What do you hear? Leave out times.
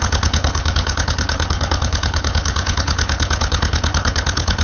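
1954 John Deere 40's two-cylinder engine idling steadily after a cold start, an even run of exhaust pulses with no change in speed.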